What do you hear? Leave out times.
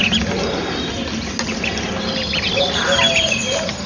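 Half-grown ducklings peeping softly as they move about, a long run of short repeated calls, with small birds chirping in the background.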